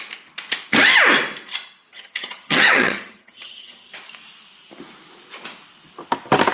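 Pneumatic impact wrench (rattle gun) run in two short bursts, undoing timing-belt cover bolts, its pitch falling as each burst winds down. Then a faint steady hiss of air, small clicks of handling and a sharp knock about six and a half seconds in.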